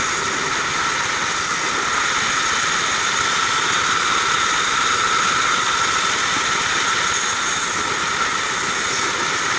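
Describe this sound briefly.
Band sawmill running steadily with a high whine while its blade cuts through short log sections.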